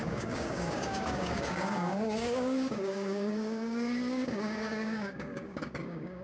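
A World Rally Car's turbocharged four-cylinder engine accelerating hard, its pitch climbing and then dropping sharply twice as it shifts up. A few sharp cracks follow about five and a half seconds in, and the sound cuts off abruptly near the end.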